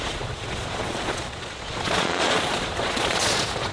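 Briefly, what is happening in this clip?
Fabric hammock tarp rustling and flapping as it is handled and shaken out.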